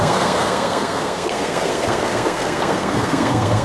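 Small sea waves washing and splashing against the boulders of a rock jetty, a steady rush of surf.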